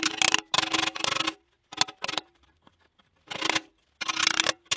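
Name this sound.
angle grinder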